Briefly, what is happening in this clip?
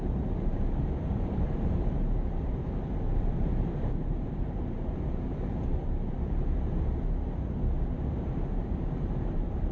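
Steady low rumbling noise.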